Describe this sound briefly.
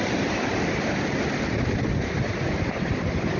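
Ocean surf washing in with a steady rushing, with wind buffeting the microphone.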